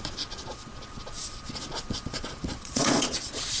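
Writing strokes: short, faint scratches scattered through the pause, over a steady low hum, with a brief rush of noise about three seconds in.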